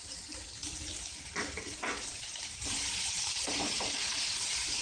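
Spatula stirring cauliflower, potato and peas dry-frying in an uncovered nonstick pan, the vegetables being cooked until dry and crisp. A few light knocks come in the first two seconds, then a steady sizzle swells about three seconds in, with a couple of scrapes.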